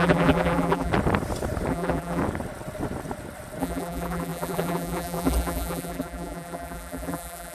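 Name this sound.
bicycle wind noise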